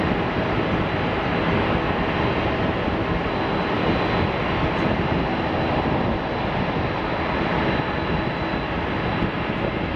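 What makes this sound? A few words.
jet engine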